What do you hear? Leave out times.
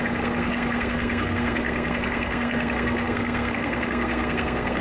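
A steady mechanical hum and whir with a constant low tone, unchanging throughout.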